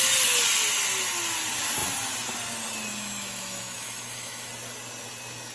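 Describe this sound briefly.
Power drill motor spinning a screw in its chuck while sandpaper is held against the screw head, with a steady hiss of sanding.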